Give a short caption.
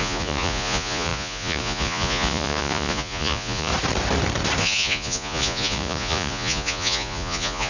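Close-miked chewing and crunching of rice, fried salted fish and raw vegetables eaten by hand, with a steady run of wet mouth clicks and crisp crunches.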